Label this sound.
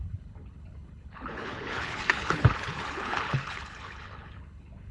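water splashing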